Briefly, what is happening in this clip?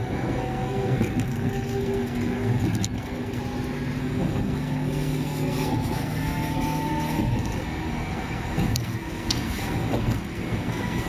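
A JR 103 series electric train's MT55A traction motors whining over a steady rumble of wheels on track.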